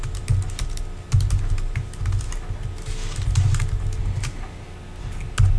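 Typing on a computer keyboard: a run of quick, irregular key clicks.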